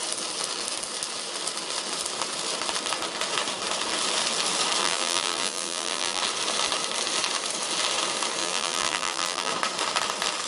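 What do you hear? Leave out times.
Stick (SMAW) welding arc from a small 120 V IGBT inverter welder, burning a thin electrode run DC electrode-positive, with a steady dense crackle as the bead is laid.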